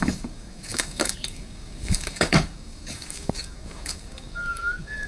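Crunching and knocking of footsteps or handling on a debris-strewn floor in a small bare room, with one loud knock about two and a half seconds in. Near the end come three short whistle-like notes, each a little higher than the last.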